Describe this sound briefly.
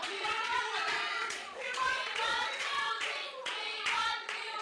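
A group of women clapping and singing together.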